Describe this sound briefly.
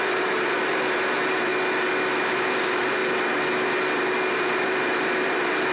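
Rotary jet extraction carpet cleaner running continuously over carpet: a steady loud hiss and whine from the suction and the spinning head, with a constant hum beneath.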